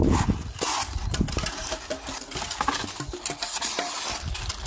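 Cardboard-box packaging being handled: a plastic-wrapped speaker in polystyrene foam inserts is lifted out of the box, with irregular rustling and light knocks, loudest in the first half-second.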